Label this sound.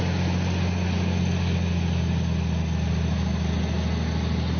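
dump truck engine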